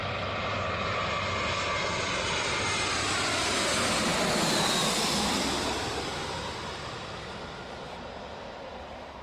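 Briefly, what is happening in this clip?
Airbus A320 jet airliner on final approach.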